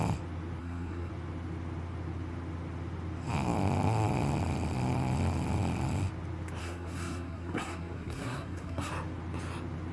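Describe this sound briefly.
A man snoring loudly in deep sleep, mouth open and lying on his back.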